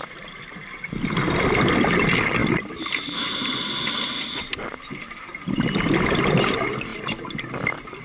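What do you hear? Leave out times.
Scuba diver breathing through a regulator underwater.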